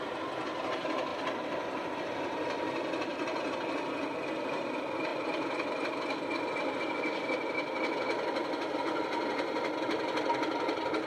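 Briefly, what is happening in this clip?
Model Class 37 diesel locomotives' DCC sound decoders playing a recorded English Electric diesel engine sound through small onboard speakers, running steadily.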